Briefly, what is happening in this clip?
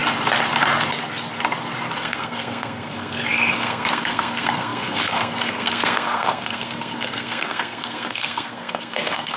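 A spoon stirring and scraping thick flour batter in a stainless steel bowl, with irregular clinks and scrapes of the spoon against the metal. A faint steady hum runs underneath.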